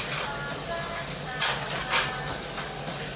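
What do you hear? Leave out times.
Dishes and cutlery clinking at a kitchen sink.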